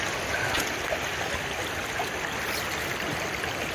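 Shallow, rocky creek trickling steadily over stones, with two short clicks about a second in.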